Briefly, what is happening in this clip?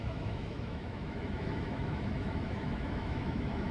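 Steady roar of a Boeing 737's jet engines at takeoff power, a rumbling noise with no distinct events.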